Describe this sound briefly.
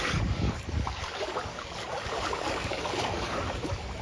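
Dolphins swimming at the surface beside a dock: water sloshing and splashing around them.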